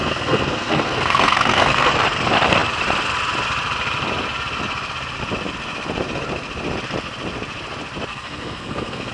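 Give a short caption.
Royal Enfield single-cylinder motorcycle engine running at road speed, with wind rushing over the microphone.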